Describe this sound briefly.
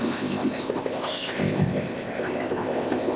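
Norfolk Southern freight train's cars rolling steadily past, the wheels clattering over the rails with some high-pitched wheel squeal.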